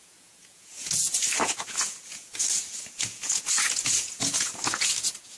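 Paper leaflets rustling and crackling as they are shuffled and slid over a plastic table cover. The irregular handling noise starts about half a second in and stops shortly before the end.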